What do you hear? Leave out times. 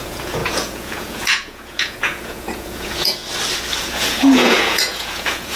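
Metal spoon and fork clinking and scraping against a ceramic dinner plate while scooping rice and food, in scattered sharp taps.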